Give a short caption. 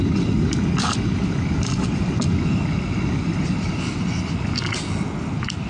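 Distant autumn thunder rumbling and slowly dying away, with a few scattered sharp ticks over it.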